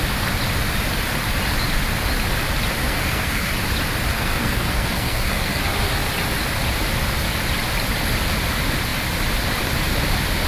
寶斗溪, Baodoucuokeng, Linkou Dist. - Stream
Stream, birds
Sony PCM D50